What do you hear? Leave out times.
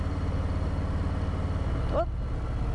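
2019 Harley-Davidson Low Rider's V-twin engine running steadily at cruising speed, a low even pulsing rumble, with wind rushing past.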